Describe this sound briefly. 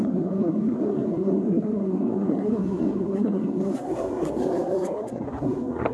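Skateboard wheels rolling fast on asphalt as the board is ridden lying down (a 'coffin') down a steep hill: a loud, continuous rumble with wind on the microphone.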